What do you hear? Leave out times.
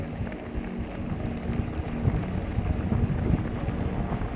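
Wind buffeting the microphone and the rumble and rattle of a mountain bike rolling downhill over a loose gravel track, a rough low noise full of small knocks that grows a little louder as the bike gathers speed.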